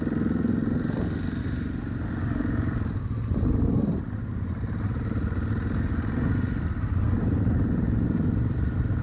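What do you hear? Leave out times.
KTM 500 EXC single-cylinder four-stroke dirt bike engine running as the bike is ridden.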